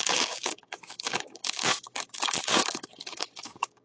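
Foil wrapper of a 2013 Panini Limited football card pack being torn open and peeled back by hand: a run of irregular crinkling and tearing crackles.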